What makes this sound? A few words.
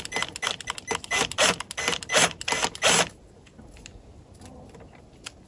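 cordless drill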